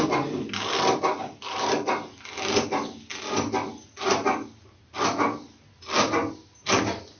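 Large scissors cutting through paper pattern sheet in a steady run of strokes, roughly one every two-thirds of a second. Each stroke is a crisp paper rustle, several ending in a sharp snip of the blades.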